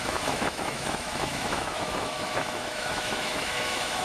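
Eurocopter EC135 helicopter coming in low to land, its rotor and turbines running steadily with a faint whine.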